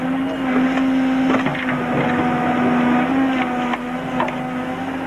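Excavator engine running steadily under load while the bucket digs, with scattered knocks and scrapes from the bucket working through soil and stones.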